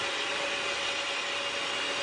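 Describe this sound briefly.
Hamilton Beach electric hand mixer running at a steady speed, its beaters whipping a liquid mix of instant coffee, sugar and hot water that is just starting to thicken. A constant motor whine, with a short low knock now and then.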